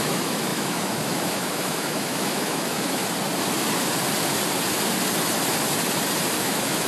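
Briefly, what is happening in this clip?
Floodwater rushing down a swollen river in spate: a loud, steady rush of water that does not change.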